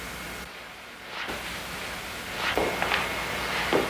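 Steady low hum and hiss of room tone, with a few faint soft knocks or rustles in the second half.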